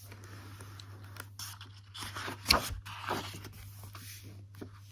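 Pages of a hardback picture book being turned and smoothed flat by hand: soft paper rustling and sliding with a few light flaps, the sharpest about two and a half seconds in.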